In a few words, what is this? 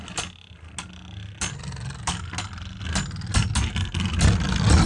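spinning top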